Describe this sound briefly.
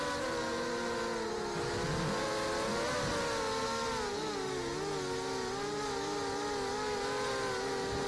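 Brushless motors and 5-inch propellers of a mini H-frame FPV quadcopter, Tiger 1806 2300KV motors with Gemfan 5x3 props, whining in flight as heard from a camera on the frame, the pitch rising and falling with throttle.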